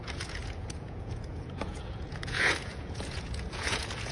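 Plastic courier mailer being torn open and pulled apart by hand, the film crinkling and rustling with small scrapes and clicks; one louder rip about two and a half seconds in.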